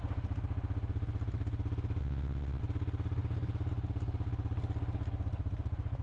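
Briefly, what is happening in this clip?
ATV (four-wheeler) engine running steadily.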